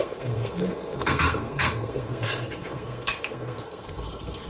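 A wooden spoon stirring chopped tripe, onion and spices in a metal cooking pot, knocking and scraping against the pot about half a dozen times.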